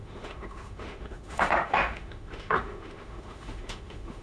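Chopsticks and small sauce dishes clinking a few times, loudest about one and a half to two seconds in, with quiet chewing of gyoza dumplings between.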